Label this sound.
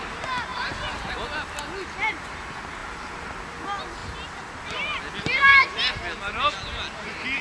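children shouting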